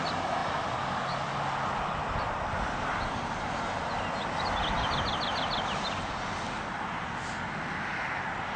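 Steady outdoor background rush, with faint high bird chirps and a quick run of ticking notes, like a bird's trill, about five seconds in.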